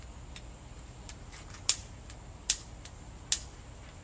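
Long-reach lighter's igniter clicking as it is triggered over wood fire-starter pieces. There are three sharp clicks in the second half, a little under a second apart, with fainter ticks before and between them.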